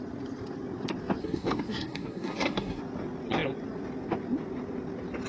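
Screwdriver and metal cabinet-hinge hardware clicking and tapping irregularly while a wooden cabinet is unscrewed, with the sharpest tap about three and a half seconds in, over a steady low hum.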